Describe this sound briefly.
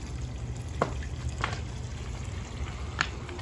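Water pouring and trickling steadily as the pond is refilled, with a handful of sharp drips or plinks scattered through it over a low steady rumble.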